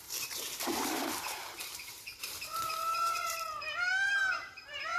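Cast net thrown out and landing on the water with a splash about a second in. From about three seconds a bird calls again and again in rising-and-falling notes.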